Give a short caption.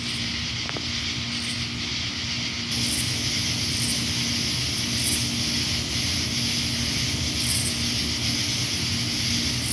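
Night chorus of insects: a steady high, hissing drone.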